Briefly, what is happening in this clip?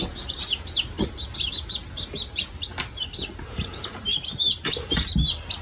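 A brood of meat-bird chicks peeping continuously, many short high chirps overlapping, with a few soft thumps mixed in.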